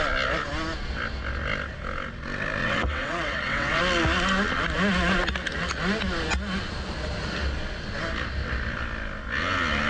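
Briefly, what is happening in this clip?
Motocross bike engine revving up and down as it is ridden around a dirt track, heard from an action camera on the rider, with a steady low wind rumble on the microphone.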